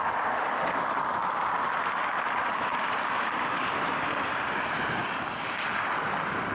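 Street traffic: a steady hiss of car tyres on a wet road, a little louder in the first few seconds and fading slightly toward the end.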